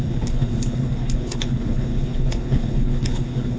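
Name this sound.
computer mouse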